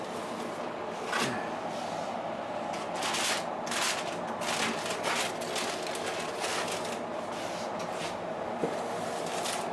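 Cookware being handled: a series of clattering knocks and scraping rubs, as a roasting pan and its lid are moved, over a steady background hum.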